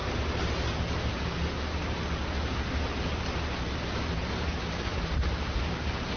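Steady hiss with a low hum underneath, and one soft, brief thump a little past halfway.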